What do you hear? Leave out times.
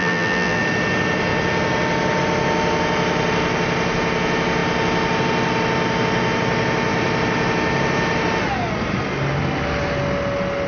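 Truck engine and hydraulic system of an Altec DC47TR digger derrick running steadily while the boom is operated.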